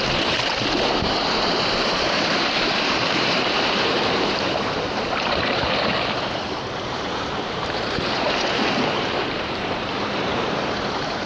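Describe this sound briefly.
Small sea waves washing in and draining over a shallow rock shelf, a steady hiss of surf that swells and eases.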